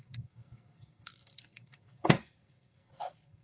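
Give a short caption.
Handling noise from small hobby parts and a hot glue gun on a hard work surface.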